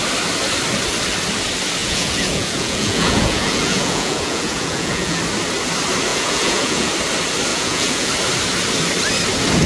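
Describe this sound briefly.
Sea surf breaking and washing in close by, a steady rushing with low rumble.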